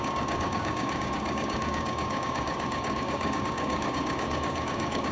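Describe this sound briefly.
Electric sewing machine running steadily at speed, sewing a straight-stitch seam: a steady motor whine with a rapid, even ticking of the needle strokes.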